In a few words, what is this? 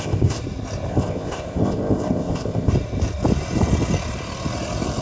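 SUV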